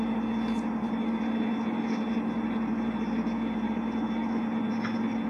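Steady low electrical hum under an even hiss of background noise, with no change throughout: the room tone of the recording.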